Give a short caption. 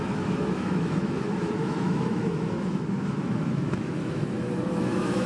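A field of winged sprint cars' engines running together as the pack circles a dirt oval, loud and steady.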